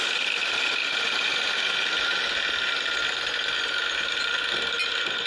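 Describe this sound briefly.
Large angle grinder running with a steady high whine as it cuts into a steel rod.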